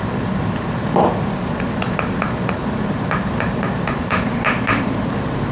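A dozen or so sharp, irregularly spaced clicks and taps, the loudest about one and a half seconds in: a loaded ink tool being tapped and flicked to spatter ink over an ink drawing.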